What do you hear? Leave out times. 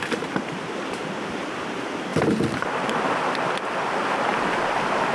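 Stream rushing steadily over rocks, with a few brief sharp sounds on top of it.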